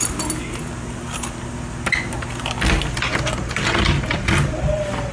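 Handling noise: a run of irregular clicks, knocks and light rattles, with a sharp click just after the start and a busier cluster of clicks and thuds about two and a half to four and a half seconds in, over a faint low hum.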